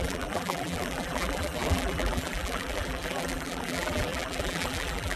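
Rain and a muddy flood stream running: an even, unbroken hiss with a rough low rumble underneath.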